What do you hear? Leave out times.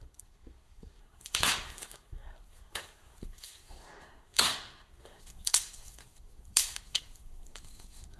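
Knocks and thuds of noodles being made by hand on a wooden board.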